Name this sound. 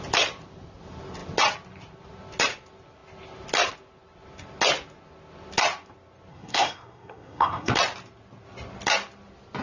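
BB pistol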